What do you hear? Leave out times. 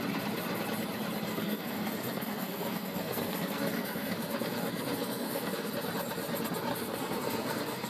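Tractor-mounted Balkar combine harvester on a John Deere 5075E diesel tractor, running steadily while working through the paddy field: a loud, even mechanical noise from its engine and threshing machinery.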